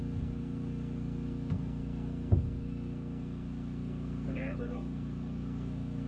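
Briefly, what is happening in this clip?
Flat fieldstones knocked and scraped as they are set down and shifted on a wooden subfloor: about a dozen sharp knocks.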